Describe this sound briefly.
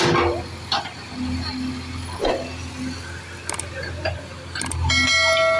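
JCB 3DX backhoe loader's diesel engine running steadily while the backhoe digs, with scrapes and a sharp knock of the bucket in the soil.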